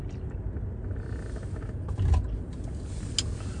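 Steady low rumble inside a car's cabin, with a few faint clicks and rustles from handling the doughnut and its paper.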